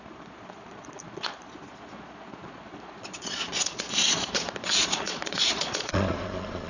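A thin plastic bottle crinkling and crackling as a gloved hand squeezes it, a run of crackles lasting about three seconds. Near the end a steady low electrical hum starts suddenly.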